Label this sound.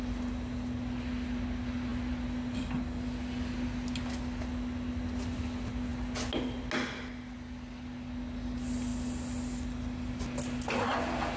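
machine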